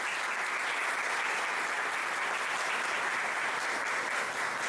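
Audience applauding: many hands clapping at a steady level, starting suddenly.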